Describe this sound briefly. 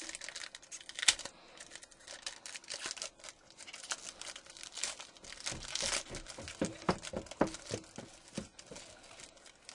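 Foil wrapper of a Topps Chrome football card pack being torn open and crinkled in the hands.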